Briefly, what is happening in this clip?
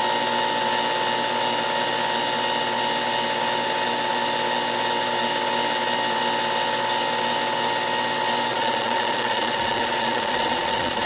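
Film projector running: a steady mechanical whir with several constant tones and no change in level, not the race cars' engines.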